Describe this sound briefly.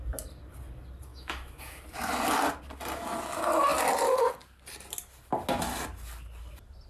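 A metal oven door being opened.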